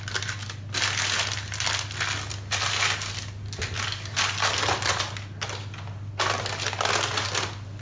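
Baking parchment paper crinkling and rustling in repeated bursts as hands handle it and smooth it around a sheet of freshly baked sponge cake.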